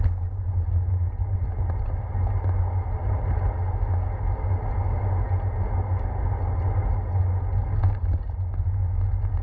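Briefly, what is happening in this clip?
Steady low rumble of wind and ride vibration picked up by a handlebar-mounted GoPro on a bicycle rolling over a wet path and a boardwalk, with a few faint knocks.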